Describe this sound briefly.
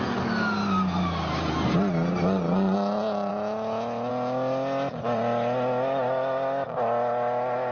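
Rally car engines at full throttle.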